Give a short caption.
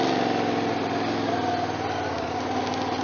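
Motorcycle engine idling steadily.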